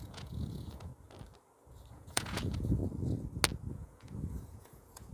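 Hands folding and creasing a sheet of origami paper on a board: repeated rubbing and scraping as the folds are pressed down, with two sharp clicks near the middle.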